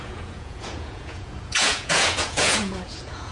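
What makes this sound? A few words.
knocks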